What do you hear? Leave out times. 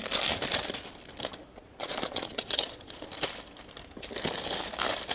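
Clear plastic bag crinkling in irregular bursts as a small cardboard box is slid out of it and the loose plastic is handled, with a few sharp clicks and brief lulls.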